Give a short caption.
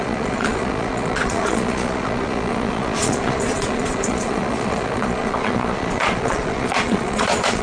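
Scattered plastic clicks and clatter as a puppy noses and paws at a plastic dog puzzle toy, nudging its sliding segments and bone-shaped pegs.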